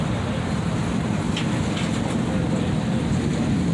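Steady low rumble of a car driving, engine and road noise, with a couple of faint ticks partway through.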